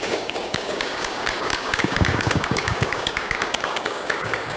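A small group of people applauding, with separate claps easy to pick out, thinning out near the end.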